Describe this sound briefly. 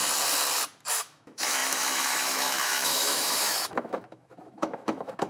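A hand ratchet clicks a few times.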